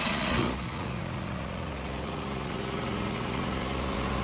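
A fuel-injected 1992 Ford Ranger truck engine, swapped into a boat, just after starting. Its revs waver unevenly for about a second, then settle into a steady idle.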